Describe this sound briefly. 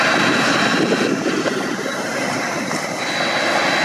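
Neoplan AN440LF-ETB electric trolleybus driving along, a steady drone of its electric drive and tyres.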